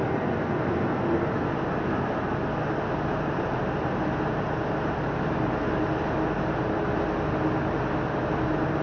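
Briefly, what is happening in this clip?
Steady drone of a Thames Clipper river bus's engines heard aboard on its open deck, a constant hum with a held tone over a rushing wash of water and wind.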